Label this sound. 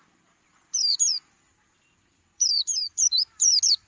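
white-eye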